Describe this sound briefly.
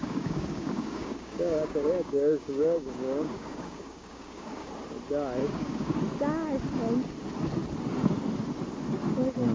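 Dog sled moving over snow behind its team: a steady low noise of the ride and wind on the microphone.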